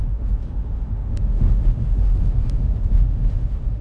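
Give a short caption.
Cabin noise of a car driving at road speed: a steady low rumble from the engine and from tyres on cracked pavement, with scattered light ticks.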